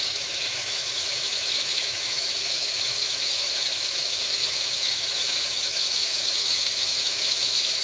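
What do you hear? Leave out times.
Chicken strips sizzling steadily in a hot non-stick pan, with metal tongs clicking and scraping against the pan as pieces are lifted out.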